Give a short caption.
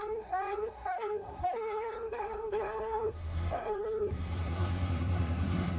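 Electroputere-GM (EGM) diesel-electric locomotive sounding its horn: one short blast.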